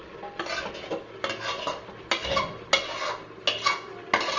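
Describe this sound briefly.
Metal spatula scraping and clanking against metal cookware as chicken pieces are scraped from a pan into an aluminium pressure cooker.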